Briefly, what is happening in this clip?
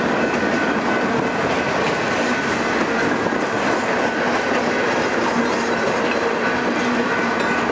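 Freight cars rolling steadily past: a continuous rumble and rattle of wheels and couplers, with a few sharp clicks and a thin high wheel squeal running under it on the curve.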